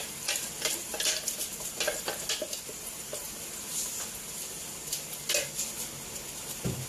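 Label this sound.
frying food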